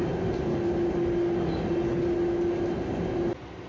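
DFW Skylink automated people-mover train running at speed, heard from inside the car: a steady rumble with a constant hum. It cuts off abruptly about three and a half seconds in.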